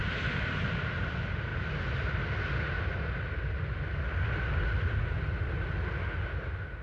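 Boeing 747 rolling fast down the runway under hard braking, its tires smoking, in a brake test with the anti-skid system disabled. Its turbofan engines make a steady high whine over a deep rumble.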